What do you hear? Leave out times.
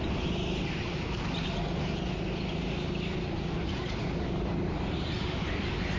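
Go-kart engine running at speed, heard close up from the kart itself, its pitch rising and falling with the throttle through the corners.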